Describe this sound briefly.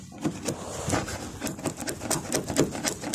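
Steel chisel scraping and chipping at a boat's fiberglass deck, prying the skin away from the core in an irregular run of sharp scrapes and cracks.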